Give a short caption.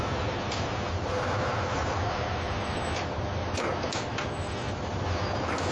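Automated factory machinery running: a steady low hum under repeated clicks and clunks.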